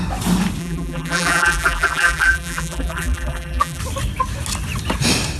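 Backyard chickens clucking in short scattered calls, with rustling and one sharp knock about two and a half seconds in.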